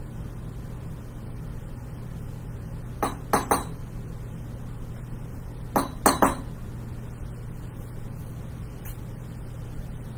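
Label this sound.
clinking objects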